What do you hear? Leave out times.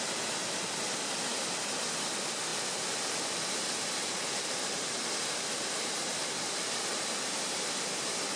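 Three-tiered waterfall pouring over rock ledges into a pool: a steady, unbroken rush of falling water.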